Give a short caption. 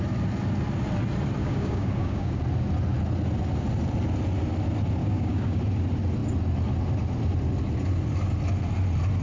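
Race car engines running at low revs as dirt modified race cars and a stock car drive slowly past one after another, a steady deep engine note with no hard revving.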